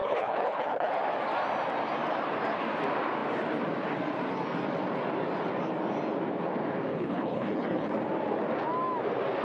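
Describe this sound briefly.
Crowd whooping and cheering.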